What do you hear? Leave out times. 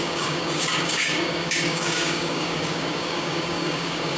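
Steady hum of bakery machinery, with scattered knocks and clatter as dough is handled at a steel mixer bowl.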